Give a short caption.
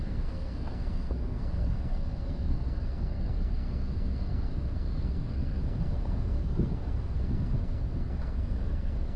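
Toyota Veloz driving over a rough dirt trail: a steady low rumble of engine and tyres, with scattered small knocks from the bumps and wind buffeting the microphone.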